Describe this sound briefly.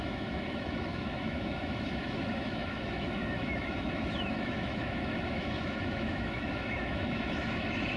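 Electroputere LDE2100 (060-DA) diesel-electric locomotive hauling a freight train, approaching: a low rumble that grows steadily louder throughout.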